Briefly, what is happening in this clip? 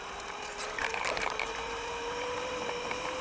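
Electric scooter's motor whining as it rides over asphalt.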